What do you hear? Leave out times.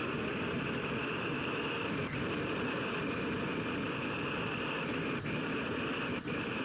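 Petrol blow torch burning with a steady, loud rushing hiss from its burner.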